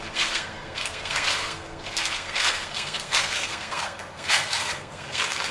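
Parchment paper crinkling and rustling as gloved hands press and stretch soft bread dough flat across a metal tray, in short irregular scrapes about twice a second.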